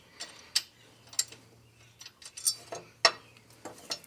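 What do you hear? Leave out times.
Irregular small metal clicks and taps as a steel exhaust tip and its bolt are handled and fitted to the muffler outlet, over a faint low hum.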